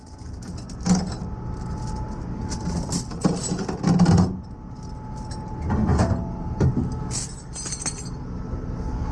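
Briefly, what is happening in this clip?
Heavy steel tow chains rattling and clanking in several bursts as they are pulled from a tow truck's side compartment and laid on concrete, over a truck engine idling steadily.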